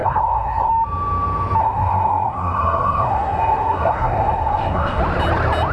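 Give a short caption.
Emergency-vehicle siren escorting a military convoy.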